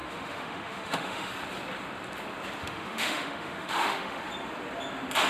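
Clear plastic bag crinkling and rustling in a few short bursts as a phone screen is pulled out of it and handled, with a light click about half a second in, over steady background hiss.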